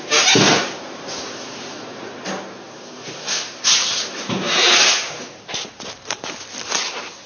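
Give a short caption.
Handling noise from a phone being adjusted and repositioned by hand: irregular knocks, bumps and rustling.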